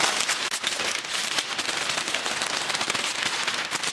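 Thick brown wrapping paper crinkling and rustling as it is pulled open by hand, a dense run of small crackles.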